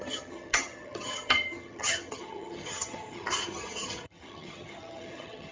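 A steel spatula scrapes and stirs wheat flour against the bottom of a stainless steel kadhai in repeated strokes as the flour is roasted with a little ghee. The scraping cuts off abruptly about four seconds in, leaving a faint steady background.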